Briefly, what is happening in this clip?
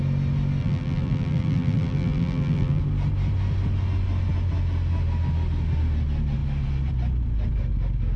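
Classic Mini's 1380cc A-series engine heard from inside the cabin while driving.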